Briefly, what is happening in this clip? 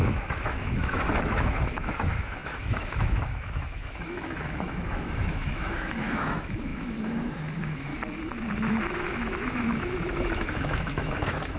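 Mountain bike riding down a trail: a continuous clatter of the frame, chain and tyres over rough ground, with many short knocks over a steady low rumble.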